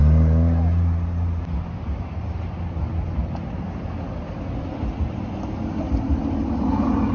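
Mitsubishi Lancer Evolution IV's turbocharged four-cylinder engine pulling away, loudest at the start and fading over about two seconds. From about four and a half seconds in, an Aston Martin DB11 Volante's engine rises as the car moves off, strongest near the end.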